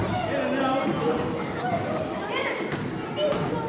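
A basketball bouncing on a hardwood gym floor in an echoing hall, with several sharp knocks, over players and spectators talking and calling out. A short high sneaker squeak comes about two seconds in.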